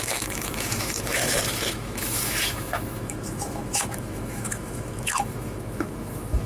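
Clear plastic wrapping crinkling as it is pulled off a stand-up paddleboard hand pump, followed by three sharp clicks as the pump's handle and fittings are handled.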